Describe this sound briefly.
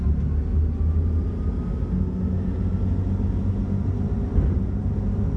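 Dolderbahn Bhe 1/2 rack-railway railcar pulling away and climbing.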